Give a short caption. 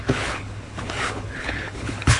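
Rustling, scraping and a few light knocks as stationery items and plastic pouches are pushed and slid into the pockets of a tightly packed canvas pouch.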